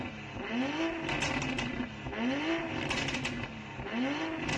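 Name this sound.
car exhaust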